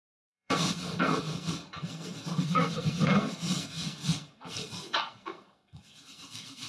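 A hand tool rubbing against a wall in irregular strokes, loudest about halfway through, as the wall is worked on for painting.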